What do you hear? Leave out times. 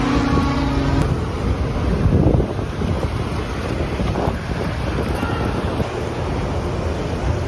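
Wind buffeting a handheld microphone over the rumble of street traffic.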